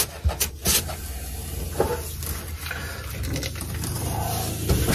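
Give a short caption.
Putty knife spreading ready-made joint compound: faint, irregular scrapes and soft taps, over a low steady hum.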